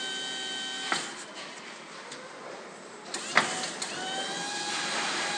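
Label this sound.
battery changer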